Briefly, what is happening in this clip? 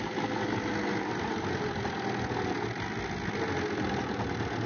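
Small crawler bulldozer's diesel engine running steadily as it pushes wet soil and mud, with a deep steady hum.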